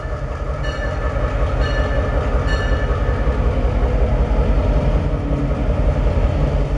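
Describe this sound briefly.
EMD diesel locomotive approaching, its engine rumble growing steadily louder as it draws close.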